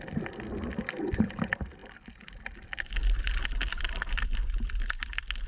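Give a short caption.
Muffled water noise of a camera held underwater: gurgling and sloshing.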